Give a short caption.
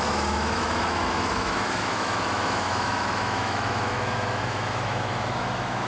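Vintage diesel bus driving with its engine running steadily, first from inside the cabin with road noise.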